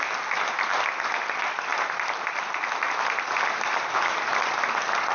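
An audience applauding: many people clapping steadily.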